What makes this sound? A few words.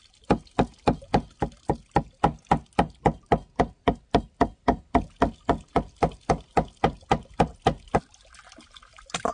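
knife chopping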